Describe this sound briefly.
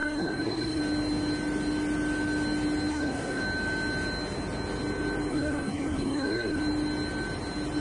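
Steel-bar induction hardening and tempering line running.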